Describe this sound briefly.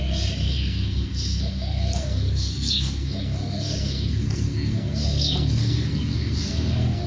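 Small birds chirping, with many short high chirps throughout.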